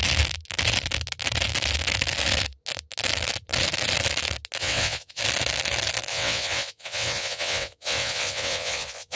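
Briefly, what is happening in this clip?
Hook-and-loop (Velcro) strips crunching and crackling close to the microphone as they are worked against each other.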